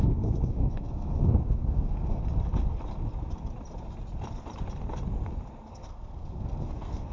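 Mountain bike (a Giant Trance) rolling fast down a dirt singletrack: heavy wind rumble on the helmet-camera microphone, with the tyres and frame clattering and knocking over bumps, easing briefly about five and a half seconds in.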